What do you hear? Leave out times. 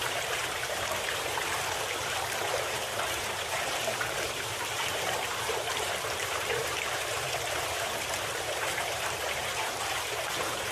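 Steady sound of running water, like a stream, the masking sound of a subliminal audio recording.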